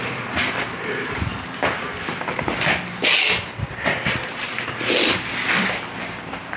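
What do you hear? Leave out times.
Border collie puppy moving about on a hardwood floor around a plastic cup, with scattered sharp taps and knocks.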